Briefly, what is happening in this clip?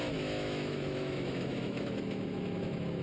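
Street stock race car engine heard from inside the cockpit, running at racing speed around an oval. It revs up steadily.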